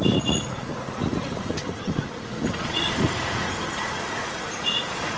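Motorcycle engine running steadily at idle, with handling knocks on the microphone and three short high chirps.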